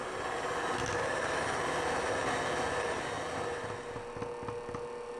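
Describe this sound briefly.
Electric hand mixer starting with a click and running steadily with a humming motor, its beaters whipping buttercream in a glass bowl.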